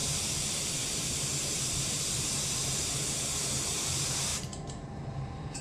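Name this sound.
airbrush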